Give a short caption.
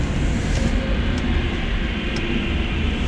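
Car driving slowly, heard from inside the cabin: a steady low engine and tyre rumble.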